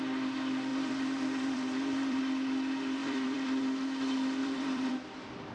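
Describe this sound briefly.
Union Pacific 4014 Big Boy steam locomotive's whistle sounding two long blasts.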